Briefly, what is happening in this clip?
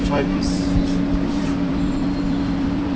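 A steady low machine hum, with faint voices in the background.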